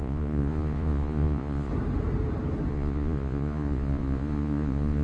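Steady low rumble and hum inside an Alstom NS-93 metro car at a station stop. A faint steady tone comes in about a second in.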